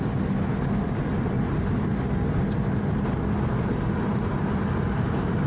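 Steady road noise inside a moving car cruising on a highway: a low engine hum under the rush of tyres on the road surface.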